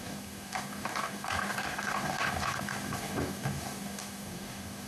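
A quick run of small metal clicks and taps for about three and a half seconds: a screw being set into a laptop's metal hard-drive caddy and a small screwdriver working on it.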